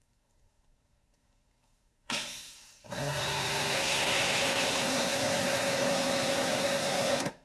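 Kärcher electric pressure washer: the trigger is squeezed and a sudden burst of spray comes out, then under a second later the pump motor cuts in with a steady hum under the hiss of the water jet hitting the mat. It runs for about four seconds and cuts off sharply when the trigger is let go.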